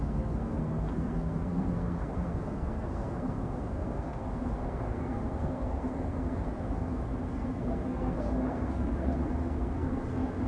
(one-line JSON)
{"title": "berlin, john-foster-dulles-allee: haus der kulturen der welt, restaurantterrasse - the city, the country & me: terrace of the restaurant at house of the cultures of the world", "date": "2011-08-05 23:49:00", "description": "terrace of the restaurant at house of the cultures of the world short before closing time\nthe city, the country & me: august 5, 2011", "latitude": "52.52", "longitude": "13.36", "altitude": "32", "timezone": "Europe/Berlin"}